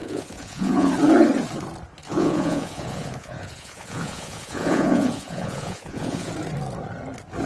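Two tigers fighting, roaring and snarling in four loud bursts with growling between them. The loudest roar comes about a second in.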